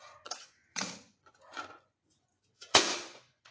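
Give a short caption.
A knife blade scraping around the inside rim of a stainless-steel cup, with small clicks.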